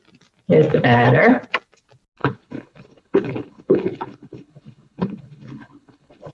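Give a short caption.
Soft scrapes and light taps of a utensil scooping thick cake batter from a bowl onto a parchment-lined sheet pan.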